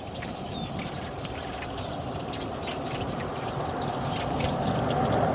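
A huge flock of blackbirds calling: a dense chatter of short, squeaky, wavering whistles over a low rushing noise that swells louder in the last couple of seconds.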